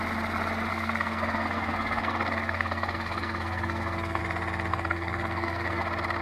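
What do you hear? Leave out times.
Robinson R22 helicopter flying low and close: the steady drone of its piston engine and two-blade rotor, with a whooshing tone that sweeps down and back up as the helicopter moves past and turns.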